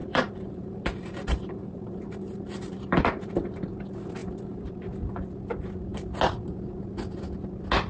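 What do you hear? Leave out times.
Kitchen knife slicing apples on a wooden cutting board: irregular sharp knocks as the blade cuts through and meets the board, over a faint steady hum.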